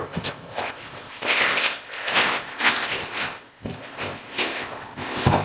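Unpacking a large cardboard box: crumpled brown packing paper rustling and crinkling, with cardboard scraping and knocking as a smaller box is pulled out from inside.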